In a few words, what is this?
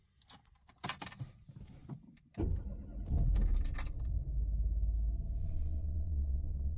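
car engine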